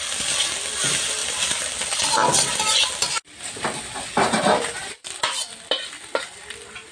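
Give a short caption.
Dried kachki fish with onion and green chilli sizzling in hot oil in a metal karai, with a metal spatula stirring and scraping against the pan.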